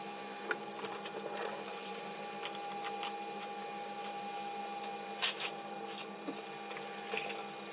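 Circuit board dipped on a solder pot's molten solder bath: a steady machine hum with a held tone throughout, a brief hiss of flux meeting the solder a little past halfway, then one sharp clack as the board is handled.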